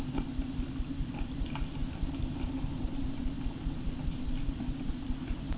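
Steady low rumbling water noise picked up through an underwater camera housing, with a few faint clicks.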